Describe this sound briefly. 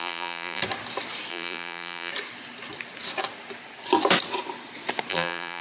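Hands handling and plugging together XT60 battery connectors and their leads.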